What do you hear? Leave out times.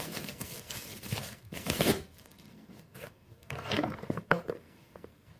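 Plastic wrapping and packing material crinkling and rustling as a boxed unit is unpacked from a cardboard carton. It comes in three stretches of handling.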